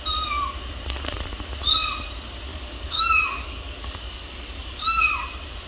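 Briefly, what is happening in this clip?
Kitten meowing over and over.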